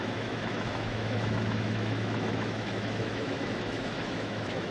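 Ilyushin Il-96-300PUM's four PS-90A turbofan engines on landing approach: a steady jet rumble with a low hum, swelling slightly around one and a half seconds in.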